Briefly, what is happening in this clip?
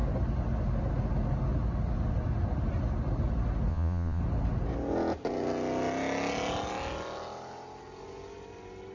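Ford Mustang V8 heard from inside the car while driving: a loud low road-and-engine rumble.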